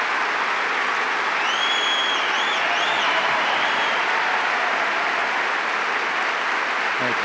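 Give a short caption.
Sustained applause from a large audience, steady throughout, with a few high whistles in it.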